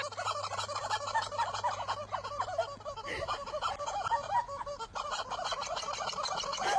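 Rubber squeaky chicken toy squawking over and over in quick, unbroken squeaks as a horse squeezes it in its mouth.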